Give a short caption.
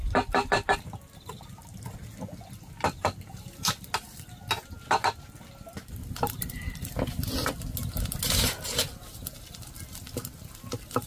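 A wooden stick stirring cooked rice in a metal pot over a wood fire.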